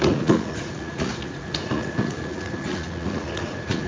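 A hand squishing and kneading soft wheat-flour batter in a steel bowl, making faint sticky squelches and light scattered clicks.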